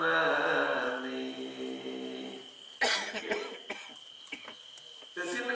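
A man's voice reciting in a drawn-out, sung tone into a microphone, the held notes stepping slowly down in pitch, then breaking off about three seconds in with a sharp cough. After a short lull the voice resumes near the end.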